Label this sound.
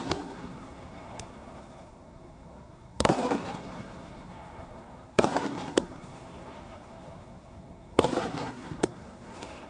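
firework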